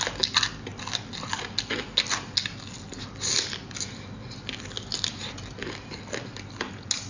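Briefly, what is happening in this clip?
Biting and chewing a crispy fried chicken drumstick, with many sharp, irregular crunches of the fried coating as the meat is pulled from the bone.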